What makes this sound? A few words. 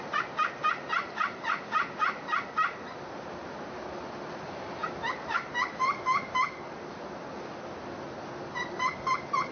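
turkey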